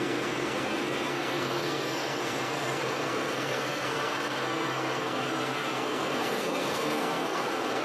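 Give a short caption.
Steady, loud rushing drone without a clear tune, with a few brief hissing swells.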